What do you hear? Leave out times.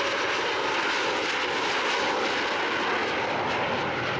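McDonnell Douglas F/A-18 Hornet's twin jet engines as the fighter flies by low. The noise eases off.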